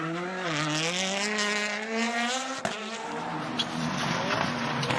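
World Rally Car's 1.6-litre turbocharged four-cylinder engine revving hard out of a corner, its pitch dipping and then rising steadily as it accelerates. Just under three seconds in, the sound cuts suddenly to a Citroën C3 WRC running on a snowy stage, its engine less distinct under tyre noise.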